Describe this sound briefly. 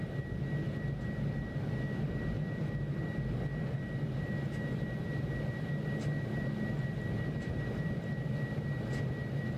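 A steady low engine-like drone with a constant thin high-pitched whine over it, unbroken throughout.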